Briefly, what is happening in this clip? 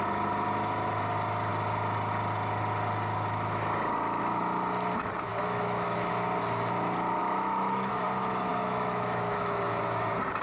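Motorcycle engines running steadily.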